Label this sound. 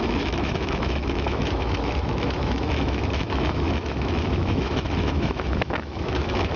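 wind noise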